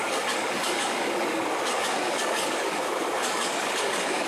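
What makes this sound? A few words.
train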